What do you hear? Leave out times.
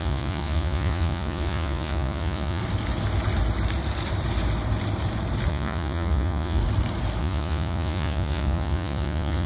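Steady rushing and splashing of water from fountain jets spouting onto wet paving, with a low rumble underneath.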